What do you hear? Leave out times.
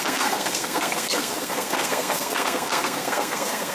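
Heavy rain falling: many separate drops pattering irregularly over a steady hiss.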